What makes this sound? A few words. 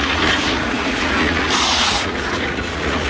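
concrete mixer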